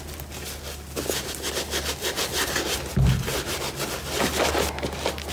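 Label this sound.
rubbing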